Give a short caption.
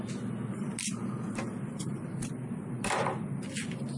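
Light clicks and taps of small objects being handled on a wooden tabletop, about eight of them at irregular intervals.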